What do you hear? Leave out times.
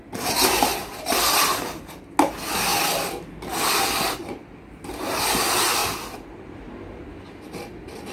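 Plastic cups being slid and scraped across a tabletop as they are shuffled.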